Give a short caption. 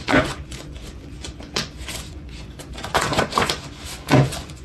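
Paper cards being shuffled and laid down on a table.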